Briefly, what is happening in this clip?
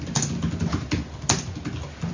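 Fingers tapping on a smartphone's touchscreen and handling the phone: an irregular run of soft taps and knocks, faint and picked up close by the phone's own microphone.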